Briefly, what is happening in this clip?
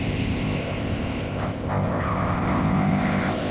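Heavy trucks driving past with their diesel engines running, with horn toots among them.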